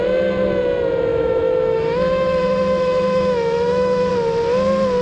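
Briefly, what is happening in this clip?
FPV quadcopter's brushless motors and propellers whining, heard from the camera mounted on the quad.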